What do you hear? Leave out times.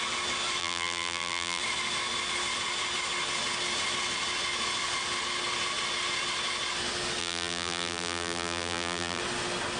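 Bandsaw running with a steady hum and whine while a wooden apron board is fed into the blade to cut tenon shoulders.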